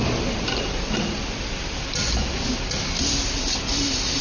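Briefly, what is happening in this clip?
Bottle labeling machine at work.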